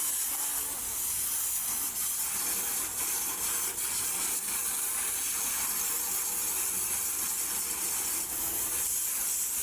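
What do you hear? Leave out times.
Pressure washer's high-pressure water jet hitting a metal truck tank, a loud, steady hiss of spray.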